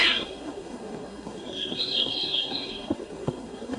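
An elk gives one short, high mewing call at the very start, then a small bird trills briefly about two seconds in, with faint scattered clicks in the background.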